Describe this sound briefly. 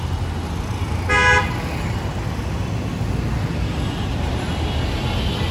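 Busy city road traffic: engines running steadily, with many short horn honks from the passing vehicles.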